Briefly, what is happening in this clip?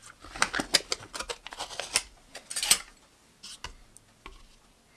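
Spoon scraping and clicking as thick yogurt is scooped into a stainless steel mixing bowl.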